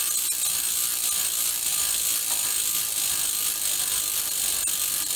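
Rear freehub of a road bike's stock wheel ticking steadily as the wheel freewheels on a work stand, the pawls clicking fast over the ratchet.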